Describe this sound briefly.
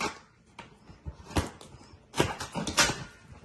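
A cardboard product box being handled and opened by hand: the cardboard scrapes and rustles, with several sharp knocks and taps.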